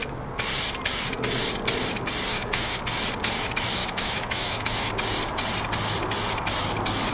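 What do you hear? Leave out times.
Aerosol can of clear lacquer hissing as it sprays onto car grilles.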